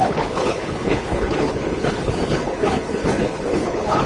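Indian Railways passenger coach running on the track: a steady rolling rumble with irregular wheel clicks over the rails, the loudest about half a second in.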